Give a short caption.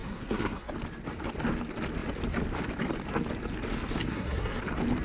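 Mountain bike descending a rocky, overgrown singletrack: a continual clatter and rattle of the bike over rocks, with brush scraping against the bike and rider.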